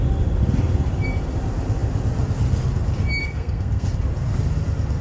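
Motorcycle engine running steadily as the bike rides along.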